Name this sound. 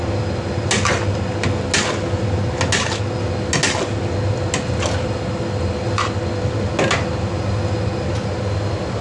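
wok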